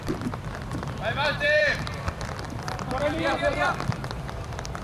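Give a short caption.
Football players calling and shouting to each other during play on an outdoor pitch.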